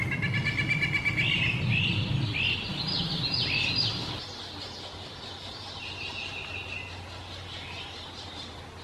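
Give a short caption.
Pileated woodpecker nestlings begging from the nest cavity: a fast, buzzy, rattling call.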